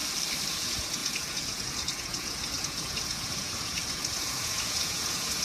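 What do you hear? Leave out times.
Water showering onto a metal gas grill and splashing as it runs off the lid and front panel in a steady hiss.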